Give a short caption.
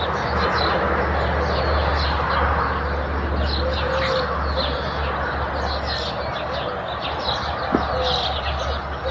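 Small songbirds chirping and twittering throughout, with a dove's low cooing notes coming in now and then. A faint steady low rumble lies underneath.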